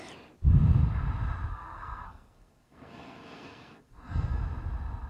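A woman breathing slowly and deeply: three long breaths, the middle one quieter.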